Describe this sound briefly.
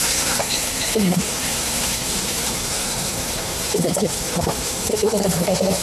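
Indistinct voices talking in the background in short bursts, over a faint steady hiss of onions and bottle gourd frying in oil in a pan.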